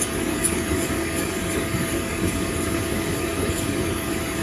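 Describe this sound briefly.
Steady fan-like mechanical hum.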